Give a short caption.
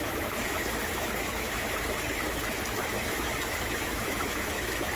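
Steady running water in a backyard koi pond, a constant trickle and rush of water flowing in.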